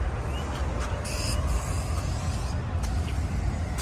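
Steady low background rumble with a few faint ticks, and a brief hiss about one and a half seconds in.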